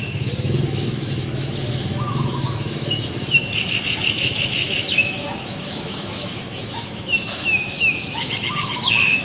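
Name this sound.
bird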